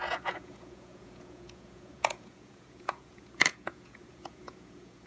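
Small ice pieces clicking and cracking as they are pushed out of the bubbles of a frozen silicone pop-it fidget toy. A scattering of short sharp clicks, a few close together at the start and then single ones, the loudest about two-thirds of the way through.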